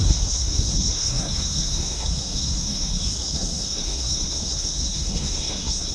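Steady high-pitched drone of cicadas, over a low rumble of wind on the microphone.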